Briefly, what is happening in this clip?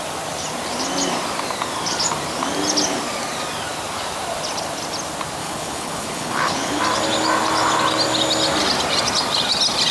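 Birds chirping and calling, faint.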